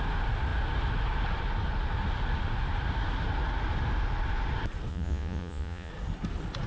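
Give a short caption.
Wind rushing over the camera microphone of a moving road bicycle, with road noise from the tyres on asphalt, a steady heavy rumble.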